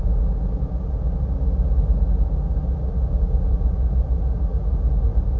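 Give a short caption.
A low, steady rumbling drone with several faint held tones above it, unchanging throughout: an ambient drone soundtrack.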